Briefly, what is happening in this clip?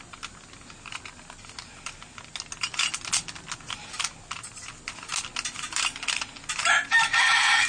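Rapid, irregular plastic clicking and clacking of a Rubik's cube as its layers are turned by hand.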